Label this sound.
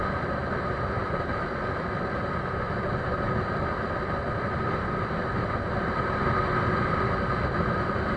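engine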